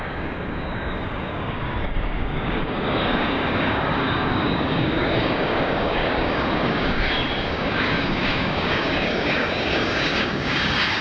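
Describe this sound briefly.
Jet airliner on final approach flying past.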